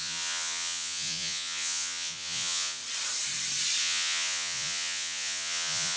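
Handheld pet grooming tool running against a cat's fur with a steady hiss.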